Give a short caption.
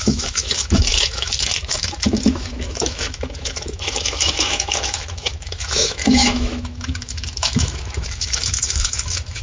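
Clear plastic wrapper on a trading card being crinkled and torn open by hand, an irregular scratchy rustle.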